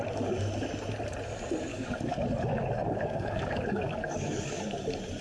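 Scuba divers' exhaled regulator bubbles heard underwater through a GoPro camera's housing: continuous dense bubbling, mostly low in pitch, with scattered faint clicks.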